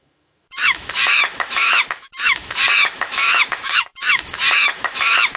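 Monkey calls: high chattering cries with sharp clicks. They come in four near-identical bursts of about a second and a half each, starting about half a second in.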